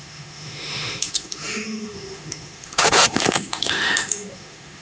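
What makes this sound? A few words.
marker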